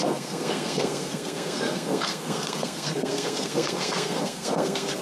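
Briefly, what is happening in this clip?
Footsteps of hikers on a dirt forest trail.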